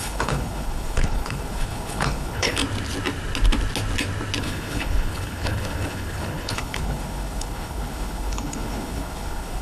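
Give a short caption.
Irregular light clicks and taps of small watchmaker's tools on a watch case as pliers grip the broken winding stem at the crown tube and pull it out.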